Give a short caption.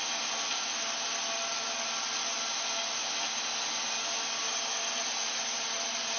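Two-stage recycling machine running steadily: a constant mechanical whir with several steady tones, unchanged throughout.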